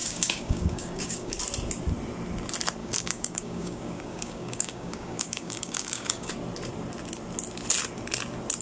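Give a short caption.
Small clear plastic packaging being crinkled and handled.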